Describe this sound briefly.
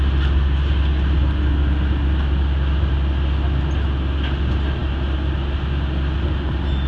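Steady cabin noise inside a Yui Rail monorail car, heard from the front of the train.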